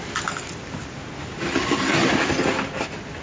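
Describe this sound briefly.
Light handling noises from small objects being picked up and set down.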